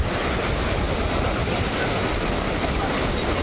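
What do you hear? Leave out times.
Stormy Black Sea surf breaking on a sandy beach: a steady rushing wash of waves, with wind buffeting the microphone.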